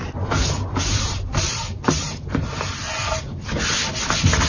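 Damp paper towel rubbed back and forth over the bare sycamore guitar body in a series of hissing strokes, wetting the wood to raise the grain before sanding.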